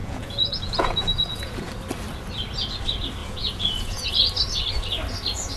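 Songbirds chirping and trilling in woodland: a high trill early, then a busy run of quick twittering chirps, over a steady low rumble of outdoor ambience. There is a single soft knock about a second in.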